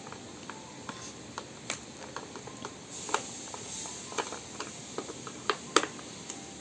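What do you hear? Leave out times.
Irregular small clicks and ticks of a screwdriver turning out the screws in a juicer's plastic base, with the loosened screws being handled.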